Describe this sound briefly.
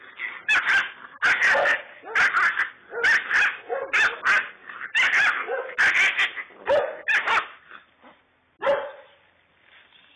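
Kangal puppy barking and yipping in quick, sharp bursts while play-fighting, with short whimpers among them.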